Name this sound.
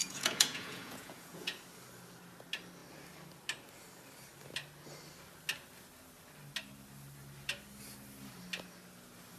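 grandfather clock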